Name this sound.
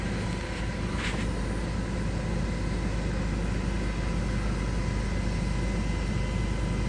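engine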